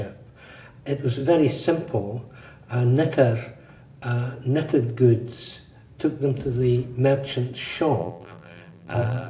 Shetland Museum & Archives, Hay's Dock, Shetland Islands, UK - Excerpt of interview with Brian Smith, talking about Truck
This is an excerpt of a discussion between myself and Brian Smith in the Shetland Museum, about the horrendous Truck system. The Truck system was in operation in Shetland between the 1840s and the 1940s, and was an exploitative relationship between merchants and knitters, whereby knitters were paid in useless goods like sweets and tea for their amazing handiwork. These women were then forced to barter these useless goods with farmers and other merchants for stuff they could actually eat, like bread and potatoes. Brian Smith is the archivist at the Shetland Museum and Archives and is very knowledgeable about Truck. Here he talks about how the Truck system operated even after it was officially made illegal.
3 August 2013